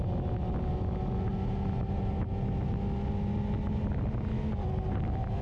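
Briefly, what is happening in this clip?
Yamaha YZF-R6's inline-four engine running under way at fairly steady revs.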